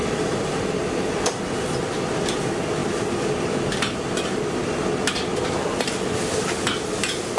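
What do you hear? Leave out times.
A metal spatula repeatedly scraping and clanking against a steel wok as noodles are stir-fried, many sharp knocks in an uneven rhythm, over a steady roar from the wok's gas burner.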